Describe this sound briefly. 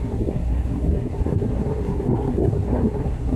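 Wind buffeting a phone's microphone outdoors at night: a low, uneven rumble that rises and falls in gusts.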